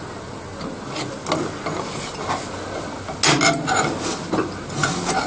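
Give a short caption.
Circlip pliers working the steel C-clip off the inner end of a VW Beetle swing axle: light metallic clicks and scraping.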